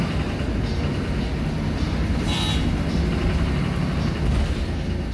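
Volvo B7RLE bus's rear-mounted six-cylinder diesel engine running, heard from inside the passenger saloon as a steady low drone. A brief sharp clink sounds about two and a half seconds in.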